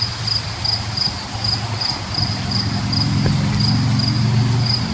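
An insect chirping in a steady, regular high pulse a few times a second, over a low hum that grows louder about halfway through.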